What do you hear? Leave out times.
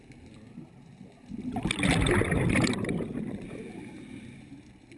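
Scuba breathing through a regulator, heard underwater.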